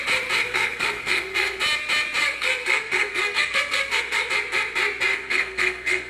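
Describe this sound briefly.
Handheld duck call blown in a contest routine.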